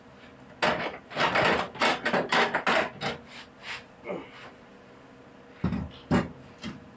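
Metal clunking and scraping as a Kohler Command CH18 engine is lifted out of a John Deere 317 garden tractor's frame. A quick clatter starts about a second in and lasts a couple of seconds, then a few lighter knocks follow, and two heavier thumps come near the end.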